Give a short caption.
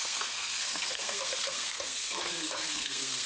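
Water from a kitchen faucet running and splashing into a stainless steel pot in the sink, steady throughout, with scattered light clinks and knocks as the pot is scrubbed and handled.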